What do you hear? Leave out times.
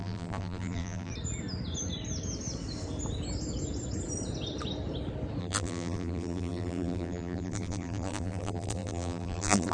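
Birds singing over a steady low background noise, with a few sharp clicks.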